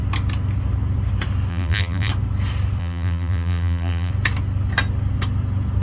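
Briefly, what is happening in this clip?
Scattered metallic clinks as a wrench works the clamp nut of a truck's air brake chamber, over a steady low engine hum.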